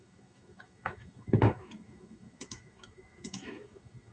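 A handful of faint, scattered clicks and light taps over quiet room tone, the loudest one about a second in.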